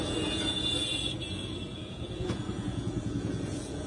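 Steady low rumble of road traffic, with a few light knocks.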